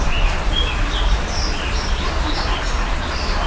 Rue Léon Metz, Esch-sur-Alzette, Luxemburg - cars hitting manhole percussion
cars at the nearby junction hit a manhole cover, which can be heard in a tube, 50m away under this bridge
(Sony PCM D50, Primo EM272)